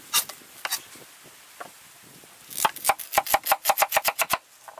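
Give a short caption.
A large knife chopping vegetables, its blade knocking on a wooden board: scattered single chops.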